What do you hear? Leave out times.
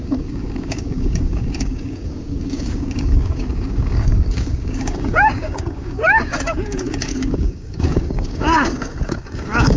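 Mountain bike riding fast over a dirt forest trail: a low rumble of tyres and wind on the microphone, with frequent rattling clicks and knocks from the bike over bumps.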